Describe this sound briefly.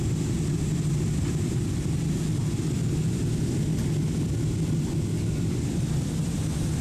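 Steady low rumble of a Boeing 777-200's engines and the rush of air, heard from inside the passenger cabin as the airliner climbs after takeoff.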